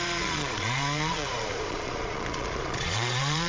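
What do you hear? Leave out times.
Two-stroke chainsaw cutting into a Sitka spruce log.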